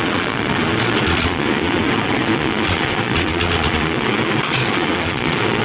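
Scattered light clicks and taps of a tool and a small circuit board being worked loose from a monitor's sheet-metal chassis, with a louder knock about four and a half seconds in, over a steady background hum.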